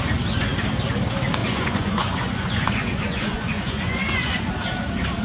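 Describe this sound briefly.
Rustling of fresh lettuce leaves being handled and sorted by hand, with a few faint, short high chirps.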